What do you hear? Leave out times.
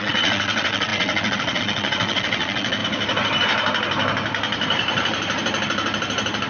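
Sany SY225 crawler excavator's diesel engine running steadily under working load while it digs and loads rock.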